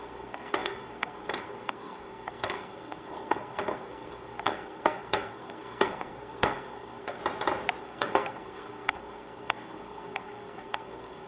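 Wooden spatula knocking and scraping against a stainless steel pot while shredded cabbage and ground meat are stir-fried: irregular light clicks, thinning out over the last few seconds.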